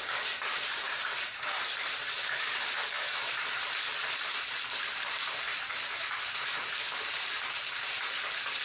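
Ice rattling and churning inside a metal-and-glass cocktail shaker shaken hard and fast, a dense, continuous rattle. The shaker is packed with ice and liquid, being shaken to chill the drink and mix in the cream of coconut.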